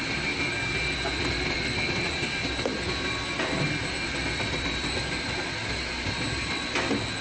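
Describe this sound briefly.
Laundry-soap bar cutting machine running steadily, a low hum with thin high whines over it, and a few sharp clacks at irregular intervals as the cutter chops bars off the extruded soap log.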